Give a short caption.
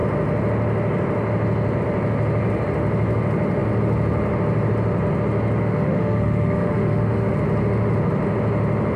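The pirate ship Victory's engines running steadily, heard from aboard: a constant low hum that holds the same pitch and level throughout.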